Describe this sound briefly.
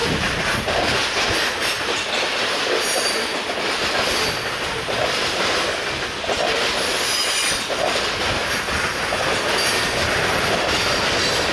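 Cars of a BNSF unit coal train rolling past steadily, their wheels clicking over the rail joints with now and then a faint high wheel squeal.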